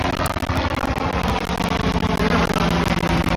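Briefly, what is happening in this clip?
Helicopter flying overhead.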